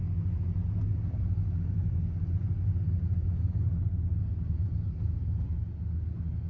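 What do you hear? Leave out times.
Steady low rumble of wind buffeting the microphone and road noise while moving downhill behind the cyclists.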